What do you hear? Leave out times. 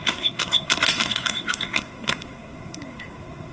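Hand-operated sausage caulking gun being pumped to squeeze out a bead of flooring adhesive.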